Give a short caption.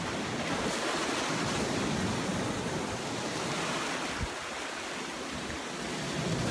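Sea surf breaking and washing against the foot of a chalk cliff: a steady rush of water that swells and eases.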